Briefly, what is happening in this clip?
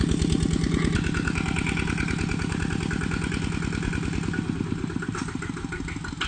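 Engine of a two-wheel walking tractor running steadily as it ploughs the field, with a fast, even thud.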